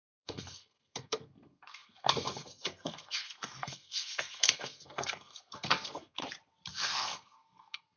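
A paper picture book being opened and its pages turned and pressed flat by hand: a quick run of paper rustles, rubs and soft knocks, with a longer rub of hands across the pages near the end.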